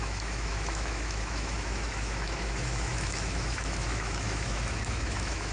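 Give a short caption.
Batter-coated chicken pieces deep-frying in hot oil: a steady sizzle dotted with many tiny pops.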